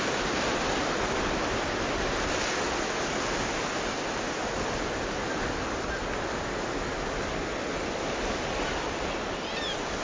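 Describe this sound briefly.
Sea waves breaking and washing up a sandy, shingly beach: a steady surf noise.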